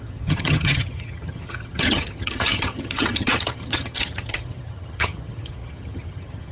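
Pens and pencils clattering against each other as a hand rummages through a basket full of them: a quick run of sharp plastic clicks and rattles, with one last click about five seconds in.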